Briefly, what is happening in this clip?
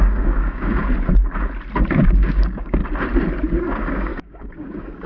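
Water rushing and spraying past a surfboard as it rides a wave, with heavy wind buffeting on the board-mounted microphone.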